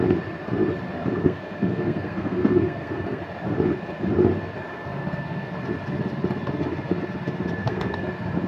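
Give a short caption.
Electric hand mixer running steadily with a high motor whine, beating cake batter as flour is sifted in.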